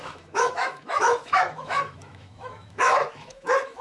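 Dog barking in a quick series of short barks, with a pause of about a second before the last few.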